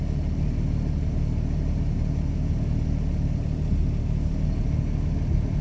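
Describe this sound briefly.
Car engine idling steadily: an even, low hum with no change in speed.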